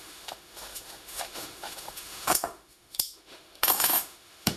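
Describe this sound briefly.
Hand-work at a fireworks-making bench: paper shell casing and twine rustling and scraping under the hands, with scattered sharp taps and clinks as tools and parts are handled and set down.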